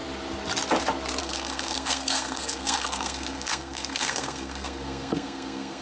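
Hands handling trading cards and their plastic and foil wrapping: scattered rustling with a few sharp clicks and taps, the loudest about a second in and another after five seconds, over a steady low hum.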